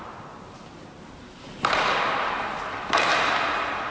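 Two loud bangs from construction work, about one and a half and two and a half seconds in, each ringing out in the long echo of a large, empty hall. The echo of an earlier bang is dying away at the start.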